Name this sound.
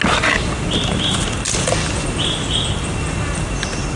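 crab plating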